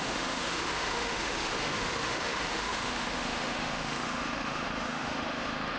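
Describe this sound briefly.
Oka walk-behind tractor's single-cylinder petrol engine running steadily at a constant speed while the machine is driven along a dirt track.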